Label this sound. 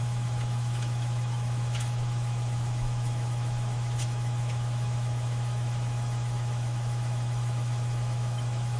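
electrical hum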